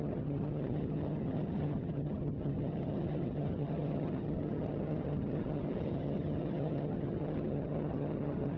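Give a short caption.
Wind buffeting the microphone of an action camera worn by a skier going downhill, a steady rumble that stays even throughout.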